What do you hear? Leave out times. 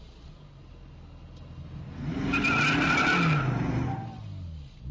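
Car engine revving up and down.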